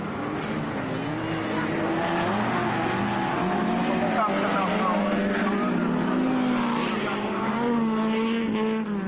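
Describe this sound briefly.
Several folkrace cars racing around a dirt track, their engines revving up and down in pitch as they accelerate and lift through the corners, with the sound of several cars overlapping.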